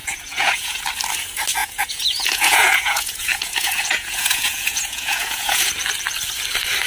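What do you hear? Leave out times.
Dry scrub and thorny branches rustling and crackling as people push through on foot.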